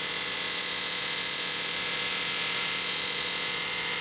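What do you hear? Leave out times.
Electric motor spinning a polishing wheel with a steel kitchen-knife blade pressed against it: a steady motor hum under a loud, even hiss of the wheel working the blade to strip its rust.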